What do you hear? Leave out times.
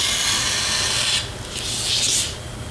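Craft knife blade being drawn through a sheet of black board along a traced outline.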